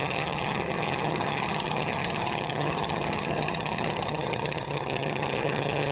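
Piston engine of a replica Fokker Dr.I triplane running steadily as the aircraft flies past.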